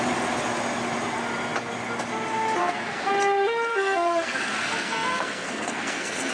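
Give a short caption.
Dr13 diesel locomotive running under power as it pulls the train past.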